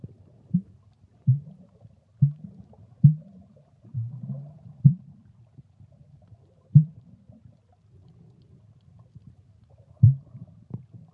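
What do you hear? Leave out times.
Muffled sound of a camera under water: a low rumble of water moving past the camera.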